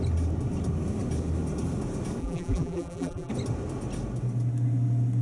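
Car cabin noise while driving through deep snow: a dense low rumble of engine and tyres. About four seconds in it changes abruptly to a steady low hum.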